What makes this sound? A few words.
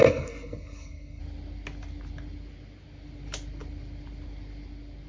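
spatula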